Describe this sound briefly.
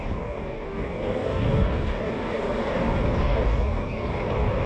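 TurboAnt V8 electric scooter's 450-watt motor whining as it picks up speed.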